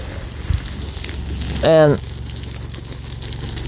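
Garden hose spray nozzle watering soil and plants: a steady hiss of falling water spray.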